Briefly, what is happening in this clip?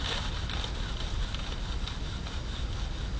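Threshed hard red winter wheat being shaken through a plastic crate's coarse screen, the grain falling into a plastic bin below as a steady rushing rattle.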